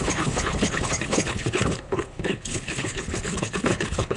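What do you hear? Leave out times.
Stone pestle (ulekan) grinding and crushing shallots, garlic, chilies and candlenuts in a stone mortar (cobek), in fast, rough scraping and knocking strokes.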